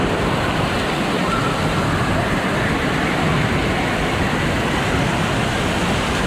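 Steady rush of water pouring down from a water park play structure and splashing onto the flooded floor.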